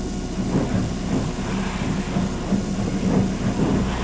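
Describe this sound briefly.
Train sounds: a locomotive and its carriages running.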